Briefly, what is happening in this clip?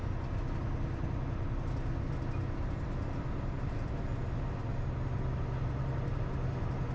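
Peterbilt 579 semi truck's diesel engine running steadily in eighth gear, heard from inside the cab as a continuous low drone mixed with road noise.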